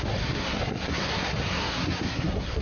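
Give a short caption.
Wind buffeting the phone's microphone in gusts over the steady wash of surf breaking and running up the shore.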